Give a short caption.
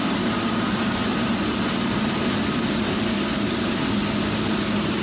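Jet airliner noise on an airport ramp, loud and steady: a low hum with a faint high turbine whine over it.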